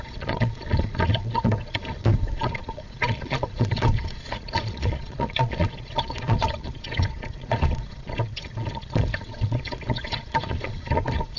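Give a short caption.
Kayak being paddled through choppy water.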